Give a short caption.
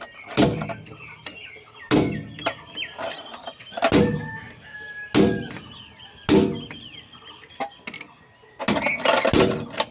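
Sharp metal clicks and clinks of a spanner tightening the check nut on a tractor's power-steering cylinder gland. They come irregularly, sometimes in quick runs of three or four.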